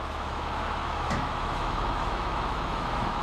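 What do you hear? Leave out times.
Steady mechanical drone of workshop machinery over a low hum.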